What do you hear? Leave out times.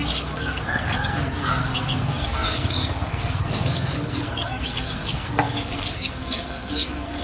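A flock of Pekin and dark ducklings peeping continuously in short, high calls, with lower clucking calls mixed in.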